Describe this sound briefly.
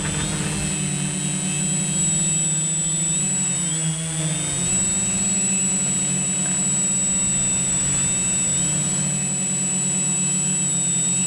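Quadcopter drone's motors and propellers running with a steady hum.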